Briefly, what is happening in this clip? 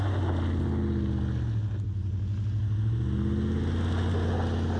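Lifted 2000 Dodge Ram pickup on 35-inch mud tyres revving hard with its wheels spinning in mud.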